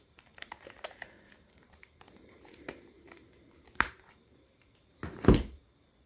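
Old plastic flip phones being handled: small clicks, taps and rustles as a closed phone is turned over in the hands, with one sharper click a little past the middle. Louder clattering near the end as a phone is picked out of a pile of other phones.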